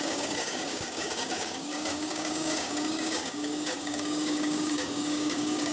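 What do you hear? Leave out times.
Indian mixer grinder (mixie) running with liquid churning in its jar.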